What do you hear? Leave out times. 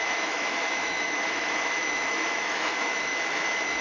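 Leaf blower running steadily: a constant rush of air with a steady high-pitched whine.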